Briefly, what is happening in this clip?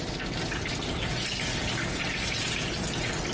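Battered chicken wings deep-frying in a pot of hot oil: a continuous crackling sizzle, louder in two spells as pieces go into the oil.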